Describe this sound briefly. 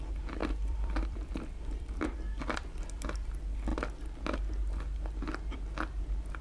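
A person chewing dry lumps of clay close to the microphone: a steady run of small crunches and crackles.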